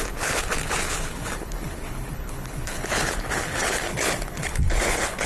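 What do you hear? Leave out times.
Plastic packaging crinkling and rustling as a garment is handled and unwrapped.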